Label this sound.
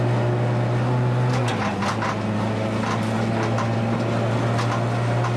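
car engine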